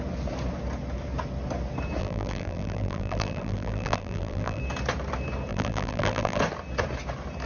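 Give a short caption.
Case excavator's diesel engine running as its bucket tears into a mobile home.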